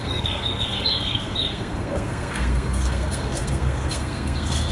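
Small bird chirping: a quick run of short high notes in the first two seconds and a few more near the end. Under it runs a low steady rumble that grows louder about two and a half seconds in.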